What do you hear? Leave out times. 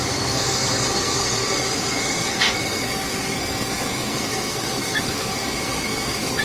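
Haas HL-2 CNC lathe spindle.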